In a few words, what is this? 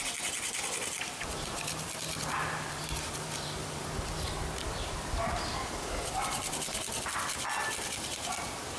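grater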